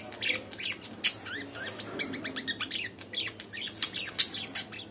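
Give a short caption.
Pet budgerigars and finches chirping together: a busy, continuous stream of short, high chirps, with a couple of louder, sharper calls.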